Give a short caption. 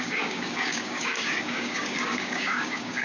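A Rottweiler and a basset hound puppy play-fighting: scattered whimpers, yips and scuffles.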